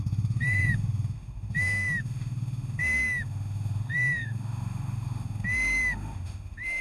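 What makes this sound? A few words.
hawk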